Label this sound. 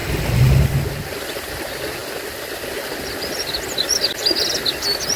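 bird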